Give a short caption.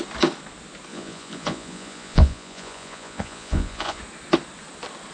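Scattered knocks and clicks of things being handled.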